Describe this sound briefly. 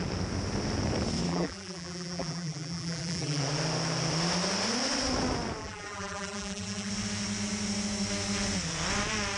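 Traxxas Aton quadcopter's motors and propellers whirring, the pitch rising and falling as the throttle changes.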